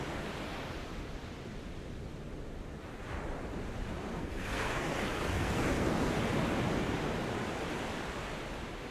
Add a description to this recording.
On the beach, Sound of the waves, Zoom H6 +Rode NT4